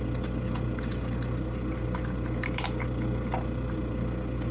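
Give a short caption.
A cat eating from a ceramic bowl: quiet, continuous chewing and crunching with many small clicks and a few sharper ones, over a constant low hum.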